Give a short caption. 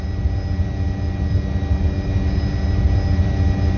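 Quadcopter drone's propellers running in a steady buzz, with several constant whining tones over a strong low rumble.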